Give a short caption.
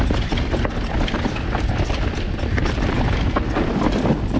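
Mountain bike riding down a rough trail: continuous tyre rumble, rattling and clicking of the bike, with wind buffeting the microphone.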